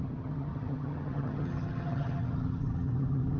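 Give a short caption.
BMW 118i's four-cylinder petrol engine, heard from inside the cabin, pulling hard through the gears of its manual gearbox.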